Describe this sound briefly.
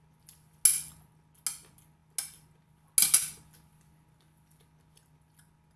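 A metal spoon clinking against a plate.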